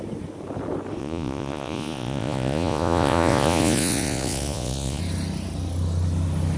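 Road traffic passing on a bridge. A pickup truck goes by about three and a half seconds in with a rush of tyre and air noise that swells and fades. Under it runs the steady low drone of an approaching truck engine, which grows a little louder near the end.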